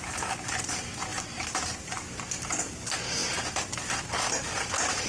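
Pink salt grinder being twisted over a frying pan: a run of irregular dry crunching clicks as the salt is ground.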